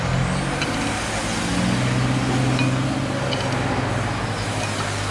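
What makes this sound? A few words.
vehicle engine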